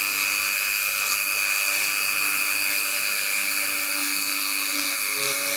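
Small handheld rotary tool with a 1 mm milling bit running at its lowest speed, cutting a window hole into a 3D-printed PLA plastic part. A steady high whine.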